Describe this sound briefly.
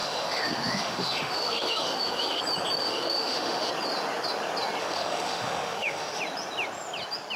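Many birds chirping and twittering, with a rapid high chattering trill running through much of it, over a steady low background noise.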